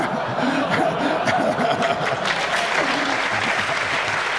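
A large audience applauding: a dense, steady clatter of clapping, with a few voices mixed in.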